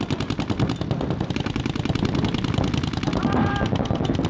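Paintball markers firing in rapid, continuous volleys, several guns shooting at once so the shots blur into a fast rattle. Loud shouts join in over the last second or so.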